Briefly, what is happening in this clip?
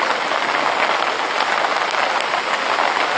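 Rain falling steadily on the green fabric canopy of a carp-fishing bivvy, an even hiss with a few sharp ticks scattered through it.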